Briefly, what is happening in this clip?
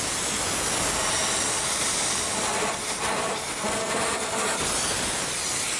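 Multiplaz 3500 water-vapour plasma cutting torch hissing as its jet cuts through thin, rusty steel exhaust pipe.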